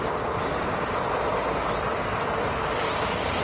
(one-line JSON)
{"title": "Stadtgarten, Essen, Deutschland - essen, stadtgarten, lake fountain", "date": "2014-04-14 18:30:00", "description": "Im Stadtgarten an einem kleinen Teich. Der Klang der Wasserfontäne.\nIm Hintergrund ein singender Obdachloser. Ein Wasservogel chirpt in kurzen Impulsen.\nIn the city garden at a small lake. The sound of the fountain. In the background a homeless singing.\nProjekt - Stadtklang//: Hörorte - topographic field recordings and social ambiences", "latitude": "51.44", "longitude": "7.01", "altitude": "104", "timezone": "Europe/Berlin"}